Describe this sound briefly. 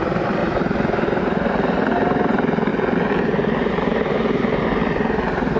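Helicopter flying overhead: a loud, steady rotor and engine drone whose tone shifts slowly as it moves across.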